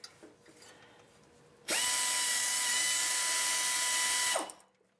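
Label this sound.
air ratchet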